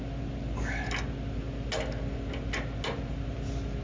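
Metal tool clinks as a 3/4-inch breaker bar and an adjustable wrench are shifted on the steel bolt of a bushing press tool: a light scrape about half a second in, then three sharp clicks over the next second and a half, over a steady low hum.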